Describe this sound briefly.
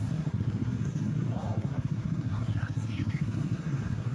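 A Yamaha Aerox scooter running steadily.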